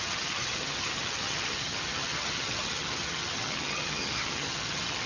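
Steady rushing and splashing of water from city fountains, an even hiss without pauses.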